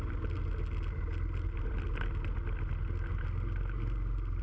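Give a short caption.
Quad bike engine running under way.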